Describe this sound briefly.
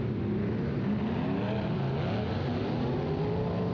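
Engines of several rear-wheel-drive demolition derby cars running at once, revving up and down over one another as the cars drive and maneuver.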